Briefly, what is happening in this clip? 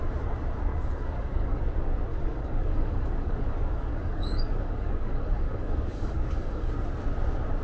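AREX all-stop commuter train running, heard from inside a passenger car: a steady low rumble of wheels and motors.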